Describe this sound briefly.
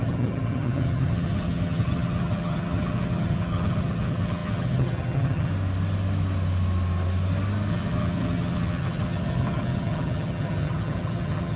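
Caterpillar 320 excavator working: its diesel engine runs steadily.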